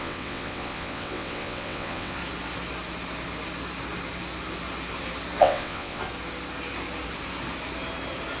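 Steady background hiss with a faint hum, and one short click about five seconds in.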